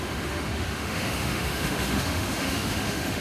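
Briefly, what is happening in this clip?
Freight train cars rolling steadily past at a level crossing. Tank cars give way to loaded centerbeam lumber flatcars, with a continuous rumble of steel wheels on the rails.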